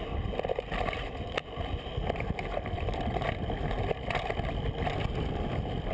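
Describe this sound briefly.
Mountain bike ridden fast down a dirt singletrack, heard from a camera mounted on the bike: a steady loud rumble of tyres and frame on rough ground, mixed with wind on the microphone, and sharp knocks over bumps here and there.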